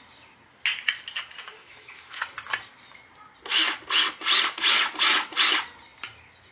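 Battery-free kitchen scale being recharged by hand-spinning its winder: a few separate clicks, then a quick run of about six spinning strokes.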